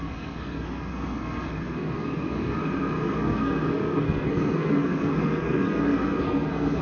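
CP Class 592 'Camello' diesel multiple unit running, its engines a steady drone that grows slightly louder as it approaches. A short gust of wind on the microphone right at the start.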